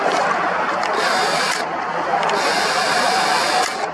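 A camera's zoom motor whirring in two short runs, each ending in a sharp click, with a few small ticks between, as the lens zooms in.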